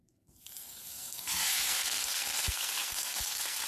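Chicken hearts and gizzards frying in very hot oil in a nonstick pan: after a faint rising hiss, a loud, steady sizzle starts suddenly about one and a half seconds in, with a few soft low knocks.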